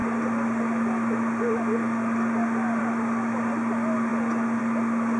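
Steady mechanical hum with one low tone, with faint short squeaks from a carbon-steel hand tap being turned slowly to cut a thread in an aluminium heatsink.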